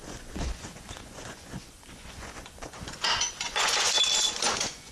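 Steel patch panel held in locking pliers clattering and scraping against a homemade steel corner dolly clamped in a bench vise. There is a dull knock about half a second in, then a longer burst of metallic rattling and scraping with a faint high ring, starting a little past three seconds in.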